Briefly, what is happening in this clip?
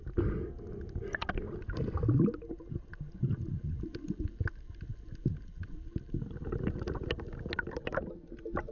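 Muffled underwater sound picked up by a submerged camera: water rushing and gurgling against the housing as the diver moves, with many scattered clicks and knocks.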